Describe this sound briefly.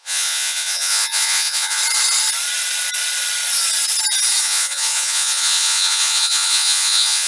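Electric jigsaw mounted upside down under a bench table, running as a bench saw and cutting through a wooden strip, its pitch wavering as the wood is fed against the blade.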